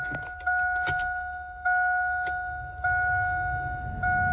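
Key-on warning chime from a Cadillac Escalade instrument cluster newly fitted in a GMC Yukon: a single-pitched ding repeating about every 1.2 seconds, each one fading before the next, with a few light clicks between. It shows the swapped cluster powering up with the ignition on.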